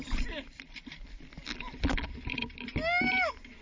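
People's voices above the water. A sharp knock about halfway, then a high-pitched shout that rises and falls in pitch for about half a second.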